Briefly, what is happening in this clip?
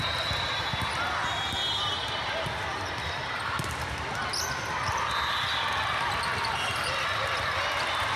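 Busy indoor volleyball hall: many voices from players and spectators over the general din, with short high squeaks scattered throughout.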